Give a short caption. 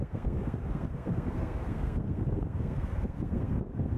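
Wind buffeting an outdoor microphone in gusts.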